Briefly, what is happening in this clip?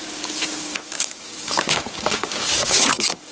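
Kitchen utensils and ingredient containers being handled: a few light clicks and knocks.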